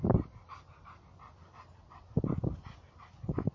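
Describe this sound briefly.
German shepherd giving short barks.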